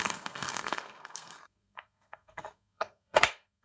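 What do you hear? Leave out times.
Hands working with small tools and objects: a long string of sharp clicks, taps and short scraping sounds.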